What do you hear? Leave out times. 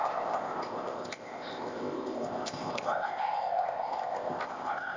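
Foil fencing bout in a large hall: footwork on the piste and light blade clicks over background voices.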